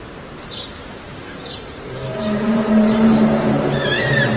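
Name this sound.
sky hum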